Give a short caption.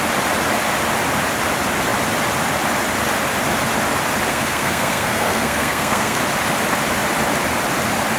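Steady, unchanging rushing noise like static or running water, with no separate sounds standing out.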